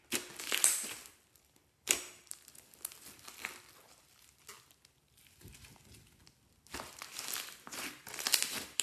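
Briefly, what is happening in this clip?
Hands squeezing and stretching fluffy slime studded with small foam beads: irregular bursts of wet crackling and popping as the slime is pressed and pulled.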